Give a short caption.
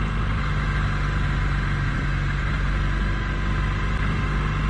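Vehicle engine running steadily under way, with a steady hiss over it.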